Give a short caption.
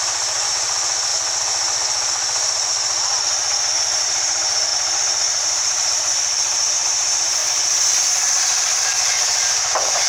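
Vertical band saw cutting lengthwise through a thick wooden slab: a steady high hiss of the blade in the wood over the machine's running noise.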